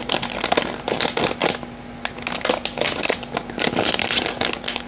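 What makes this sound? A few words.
plastic bag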